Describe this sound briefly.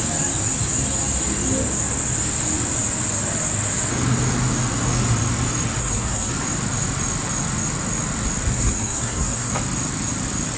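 Insects chirring in a steady high-pitched drone.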